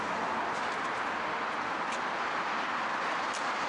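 Steady traffic noise: an even hiss with no clear engine note, with a couple of faint high squeaks about two and three and a half seconds in.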